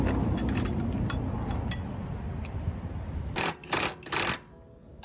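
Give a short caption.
Mounting bolts of an aluminium tow hook being threaded and tightened, with small metal clicks and rattles.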